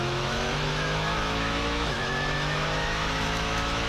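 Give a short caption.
Race-car engine sounds revving up and down through the gears, several engines overlapping.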